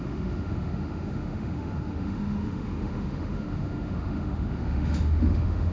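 Interior ride noise of a moving electric city bus: a steady low rumble of tyres and road, swelling slightly near the end, with a faint click about five seconds in.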